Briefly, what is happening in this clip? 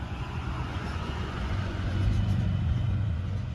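School bus driving past.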